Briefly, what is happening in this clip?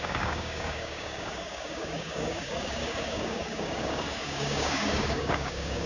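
Motorbike engine running under way on a road.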